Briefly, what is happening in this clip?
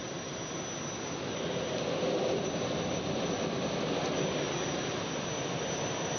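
Christ rollover car wash heard from inside the car: a steady whirring noise of the gantry's machinery, with water and polyethylene brushes working on the car body.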